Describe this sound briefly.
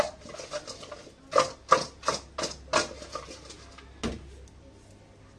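Cut chicken pieces being tossed in a stainless steel mixing bowl.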